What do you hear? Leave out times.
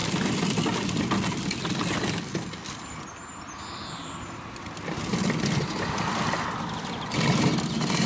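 Hard plastic wheels of a Little Tikes Cozy Coupe ride-on toy car rumbling over rough tarmac as it is pushed along, with scattered knocks and clicks.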